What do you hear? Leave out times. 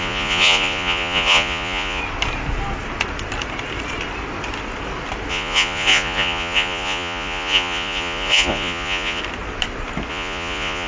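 Irregular sharp plastic clicks and taps as a Huawei 5V5 modem's white plastic casing is pressed and snapped shut by hand, about a dozen clicks spaced unevenly.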